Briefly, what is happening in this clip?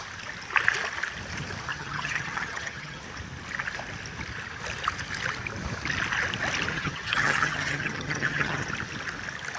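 Legs wading through knee-deep water, sloshing and splashing with each stride, with wind buffeting the microphone.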